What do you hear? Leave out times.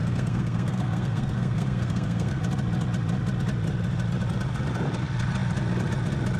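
1979 Suzuki GT550's air-cooled two-stroke three-cylinder engine running steadily.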